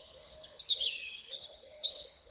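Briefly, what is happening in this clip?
Small birds chirping and singing on and off, in short, quick phrases.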